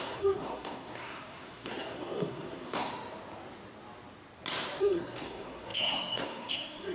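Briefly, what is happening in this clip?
Sports shoes stamping and squeaking on a hard indoor court floor during badminton footwork drills.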